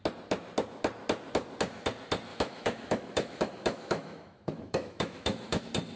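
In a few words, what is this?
hammer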